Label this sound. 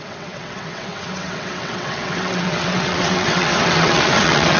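locomotive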